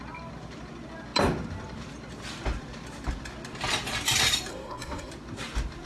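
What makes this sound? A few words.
kitchen utensils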